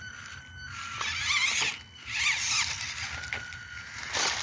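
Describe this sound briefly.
Axial SCX24 1/24-scale RC rock crawler with an Injora 66T brushed motor crawling over logs: a thin, steady, high motor whine, broken again and again by scraping and crunching as the tyres and chassis grind on bark and dry leaves.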